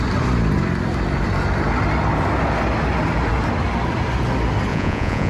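Fire engine's engine running steadily, a low rumble with a rushing noise over it.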